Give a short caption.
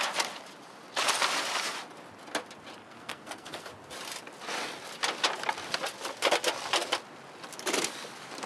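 Camp gear being handled.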